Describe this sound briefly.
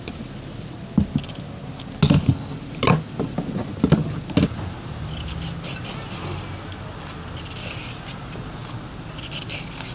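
Vegetables being peeled and cut by hand with a small kitchen knife: soft scraping of the blade along cucumber and carrot skins, broken by scattered sharp knocks on a wooden cutting board.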